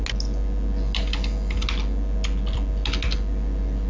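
Keys tapped on a computer keyboard, about a dozen irregularly spaced keystrokes, over a faint steady hum.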